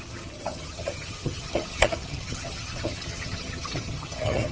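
Flatbread dough frying in hot oil in a wok, a steady sizzle, with metal utensils clinking against the pan a few times, the sharpest clink about two seconds in.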